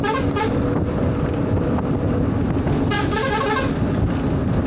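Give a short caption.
Steady rumble of a moving vehicle heard from inside.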